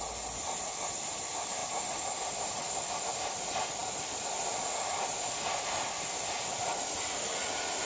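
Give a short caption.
Airbrush spraying thinned paint with a steady hiss of compressed air.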